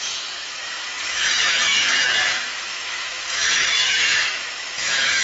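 Mouse trap glue board making machine running: a mechanical noise that swells and falls back in stretches of about a second, starting about a second in.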